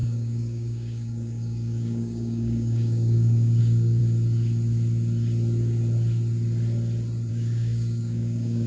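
A steady low hum with a few fainter higher overtones, swelling and fading slowly in loudness.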